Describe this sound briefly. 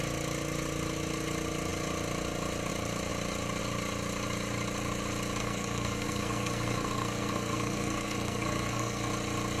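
Benchtop laboratory vacuum pump running steadily, a constant motor hum drawing a water sample through a membrane filter on a filter flask.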